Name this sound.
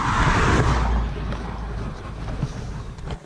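truck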